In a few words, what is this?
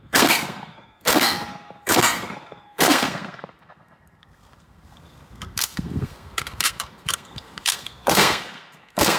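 rifle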